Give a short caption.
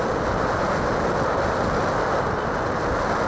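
A model plane's motor whines at a steady pitch.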